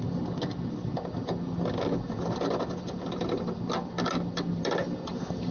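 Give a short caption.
Light clicks and taps of hand-tool work: a screwdriver fastening a small metal mounting plate onto a laser cutter's head.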